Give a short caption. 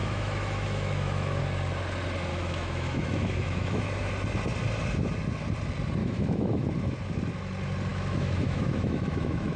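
A 1989 John Deere 410C backhoe loader's diesel engine running as the machine drives and turns, its pitch rising and falling with the throttle.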